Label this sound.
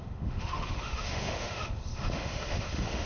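RC crawler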